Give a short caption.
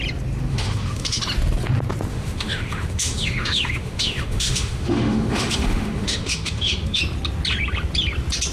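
A flock of budgerigars chirping and chattering, many short high chirps overlapping.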